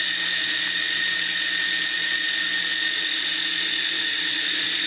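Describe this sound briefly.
Electric food processor motor running steadily at full speed, with a constant high whine, as it whips garlic and oil into toum, a mayonnaise-like garlic emulsion.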